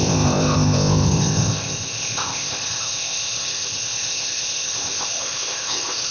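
Insects calling in a steady high-pitched chorus at a tropical riverside at dusk, with a low drone that fades out about one and a half seconds in and a few faint short chirps later.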